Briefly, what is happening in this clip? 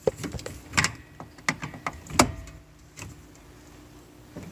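Screwdriver clicking and scraping on metal as a Phillips screw is backed out of a dishwasher's drain solenoid bracket.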